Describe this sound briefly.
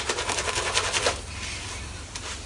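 Wolf Whiskers two-band badger shaving brush working lather onto the face: soft, quick scratchy rubbing of the bristles.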